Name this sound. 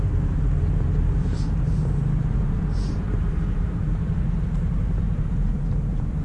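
race engines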